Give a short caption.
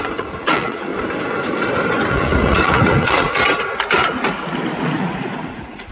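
Footsteps through brush with metal clanks and knocks from a wheeled boat-tram cart and its rusty pipe rails.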